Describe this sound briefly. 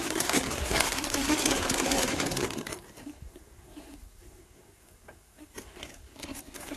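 A small motor vehicle rolling over a dirt and gravel road: a steady motor hum with rough tyre-on-gravel noise.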